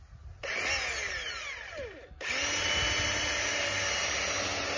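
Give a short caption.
Cordless drill boring a pilot hole for a screw into a wooden post.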